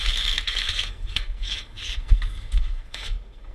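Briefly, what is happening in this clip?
Airsoft electric guns firing in several short, rapid bursts, each a fast mechanical rattle.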